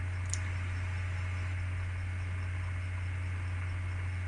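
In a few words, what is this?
electrical hum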